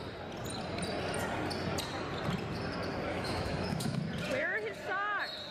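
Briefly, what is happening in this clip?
A basketball being dribbled on a hardwood court, bouncing repeatedly.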